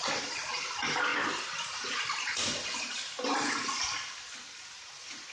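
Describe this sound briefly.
A spatula scooping thick chili sauce in a frying pan and spooning it over pieces of fish: soft, wet slopping swishes.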